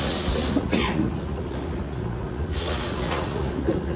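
A man breathing in from a helium-filled rubber balloon held to his mouth: short breathy draws at the start, about a second in and again near the three-second mark.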